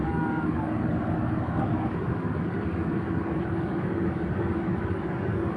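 Steady engine and road noise of a moving tour coach heard inside the passenger cabin, with a constant low drone.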